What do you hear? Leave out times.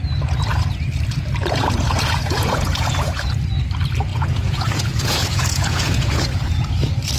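Hands sloshing and splashing in shallow muddy water among water hyacinth, in irregular bursts over a steady low hum.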